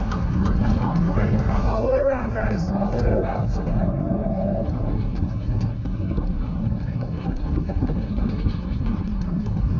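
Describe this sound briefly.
Wind buffeting the microphone and water rushing past the hull of a heeled sailboat under way, a steady loud noise throughout.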